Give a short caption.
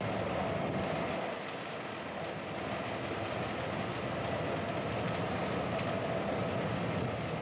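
Albach Diamant 2000 self-propelled wood chipper running at full working speed with a steady mechanical whine.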